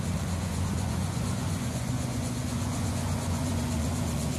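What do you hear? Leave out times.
A tour helicopter idling on its pad.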